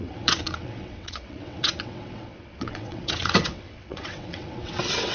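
Scattered light clicks and taps of kitchen utensils and containers being handled while icing ingredients are gathered, with a brief rustle near the end.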